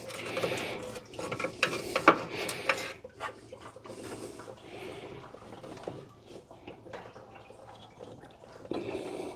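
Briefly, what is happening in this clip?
Sharp metal clinks and knocks of hands and tools working the lower radiator hose loose, over running, splashing coolant.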